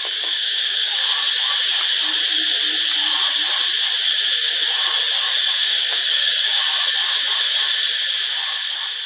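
Steady high-pitched buzzing hiss of an insect chorus, as of cicadas. It swells over the first second and fades near the end.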